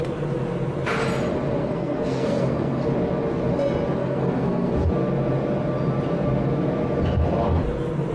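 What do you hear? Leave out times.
Busy noodle-shop ambience: clinks and knocks of steel bowls, ladles and crockery over a steady hum and indistinct voices in the background.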